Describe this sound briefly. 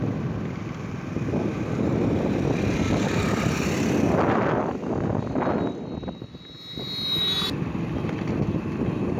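Wind rushing over the microphone and a moving vehicle's running noise as it drives along a road.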